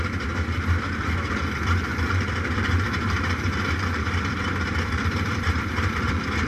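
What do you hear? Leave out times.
Motorcycle engine idling steadily with an even low hum and no revving.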